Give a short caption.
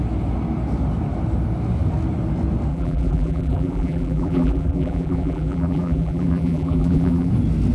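Manila LRT Line 1 light-rail train running along its elevated track, heard from inside the car.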